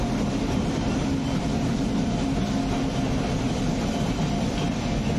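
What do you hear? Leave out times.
Indian Railways WAP-7 electric locomotive and its chair-car coaches rolling past at low speed: a steady rumble of wheels on rail, with a faint steady hum underneath.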